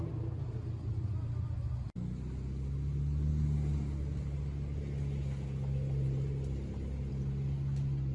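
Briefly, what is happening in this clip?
Off-road vehicle engines labouring and revving on a trail climb, the pitch rising and falling with the throttle.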